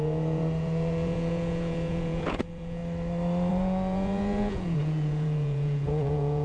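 2023 Suzuki GSX-R 600's inline-four engine running on the move, its pitch holding and slowly climbing under throttle. There is a sharp click about two and a half seconds in, then the pitch drops a little past four and a half seconds in and holds steady again.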